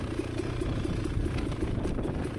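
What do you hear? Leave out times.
Beta Xtrainer 300 two-stroke single-cylinder dirt bike engine running at low, fairly steady revs.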